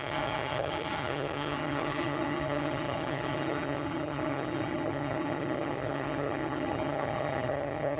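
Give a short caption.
A Boeing 767's twin jet engines run steadily as the airliner moves past close by. It is a continuous jet noise with steady whining tones over it, holding at one level throughout.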